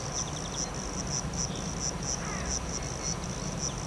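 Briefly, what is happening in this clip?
Crickets chirping in a fast, regular, high-pitched pulsing trill.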